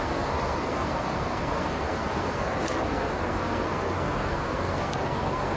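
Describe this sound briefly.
Steady rush of a flowing river's current.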